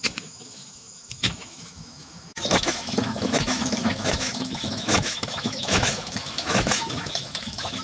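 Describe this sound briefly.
Outdoor ambience: a steady high-pitched insect drone with scattered sharp clicks and rustles.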